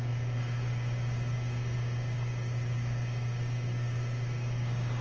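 Steady electrical mains hum, low and unchanging, with fine steady tones above it and no other distinct sound.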